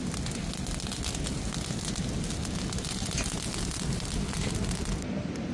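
Dry brushwood (twigs and thin vines) burning in a campfire with dense, irregular crackling and sharp pops. About four and a half seconds in it gives way to a softer, steady hiss with only a few pops.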